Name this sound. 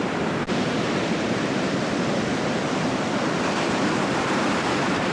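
ocean waves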